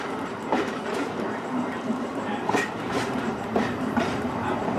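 Vintage electric streetcar rolling along the rails with a steady rumble, its wheels clicking sharply over rail joints several times.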